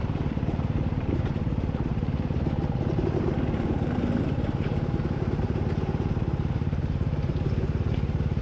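Enduro dirt bike engine running at low trail speed on a rocky descent, a steady rapid pulsing rumble. It falls quieter near the end as the bike comes to a stop.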